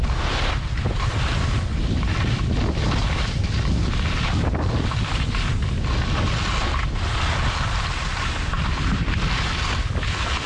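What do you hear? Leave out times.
Wind buffeting the microphone of a skier moving downhill, over the hiss and scrape of skis on snow that swells and fades with each turn.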